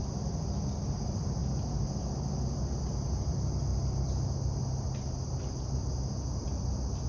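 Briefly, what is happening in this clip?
Steady insect chorus, a constant high-pitched trill, over a low rumble, with a few faint clicks.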